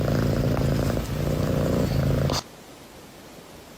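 Domestic cat purring, faint and steady, which stops abruptly about two and a half seconds in.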